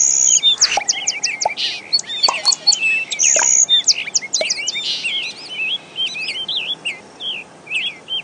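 Many small birds chirping and twittering in a dense, continuous chorus over a steady background hiss, with a few sharp clicks in the first half.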